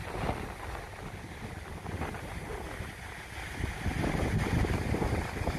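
Strong wind buffeting the microphone in an irregular low rumble, gusting harder about four seconds in.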